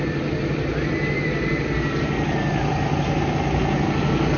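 A steady low engine hum that does not change. A faint, thin high tone sounds over it for about two seconds, starting about a second in.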